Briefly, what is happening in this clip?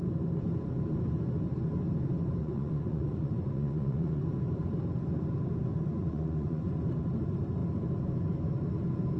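Boeing 777-200ER passenger cabin in flight: steady engine and airflow noise, a deep rumble with a faint high tone held over it.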